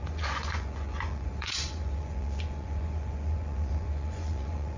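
Plastic makruk pieces clicking against the board and each other as one piece takes another and the taken piece is set aside: a few light clicks, the sharpest about one and a half seconds in, over a steady low hum.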